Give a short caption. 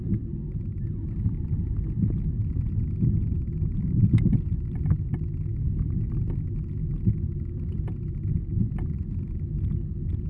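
Car driving slowly along a rough dirt track: a steady low rumble of engine and tyres on the dirt. Scattered sharp knocks and clicks come from bumps and loose stones.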